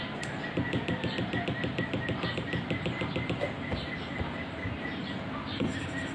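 Apple Pencil tip tapping quickly and lightly on an iPad Pro's glass screen, about six or seven taps a second for some three seconds, with one louder tap near the end before the sound cuts off.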